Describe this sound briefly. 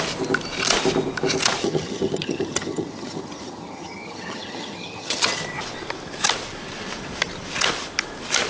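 Victorinox Huntsman pocketknife blade shaving green wood, flattening the round side of a split billet into a board.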